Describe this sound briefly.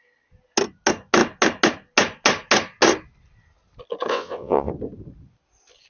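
Hammer nailing a copper drip strip through into the edge of plywood.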